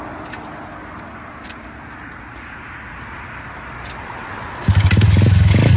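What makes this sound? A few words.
pit bike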